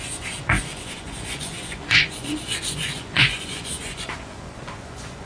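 Chalk writing on a chalkboard: faint scratching broken by a few sharp taps of the chalk against the board, the last about three seconds in.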